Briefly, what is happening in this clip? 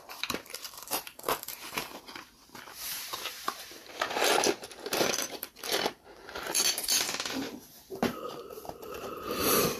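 LEGO minifigure blind-bag packet being torn open and crinkled by hand: irregular crackling and rustling of the foil packet, with brief pauses.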